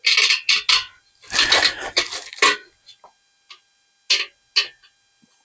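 Metal grill-stand legs and braces clacking and clicking as they are slid and fitted together: a few quick rattling clusters over the first three seconds, then two single clicks.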